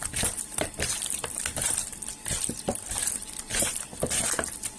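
A bare hand kneading and squeezing raw chicken pieces in a wet curd-and-spice marinade in a bowl: a run of irregular short squishing and smacking sounds.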